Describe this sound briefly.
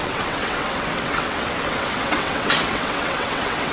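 Steady rain falling, an even hiss, with about a dozen sharp taps of single drops landing close by scattered through it.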